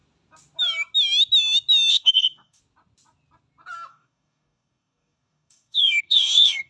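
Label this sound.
magpie-robin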